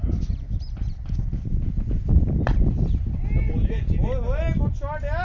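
Open-air cricket match with wind buffeting the microphone, a single sharp crack of bat on ball nearly halfway through, then players shouting in rising and falling calls, louder toward the end, as the shot runs for four.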